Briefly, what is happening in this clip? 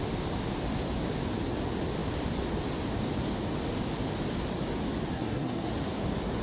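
Steady rush of river water pouring over a low weir and running through shallow rapids.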